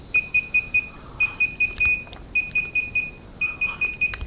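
DJI Phantom 3 remote controller beeping in quick bursts of four or five high beeps, repeating about once a second: the sound that its firmware update is still in progress.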